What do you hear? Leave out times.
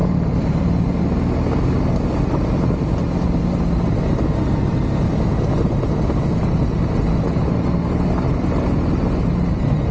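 A vehicle engine running at a steady speed: an even, low drone.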